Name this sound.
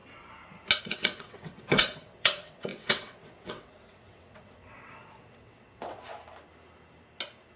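tire iron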